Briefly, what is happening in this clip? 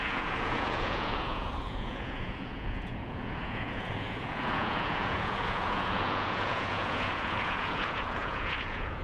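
South African Class 19D 4-8-2 steam locomotive hauling a passenger train.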